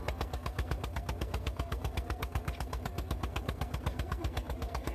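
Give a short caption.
Eicher 241 tractor's single-cylinder diesel engine running at a steady speed.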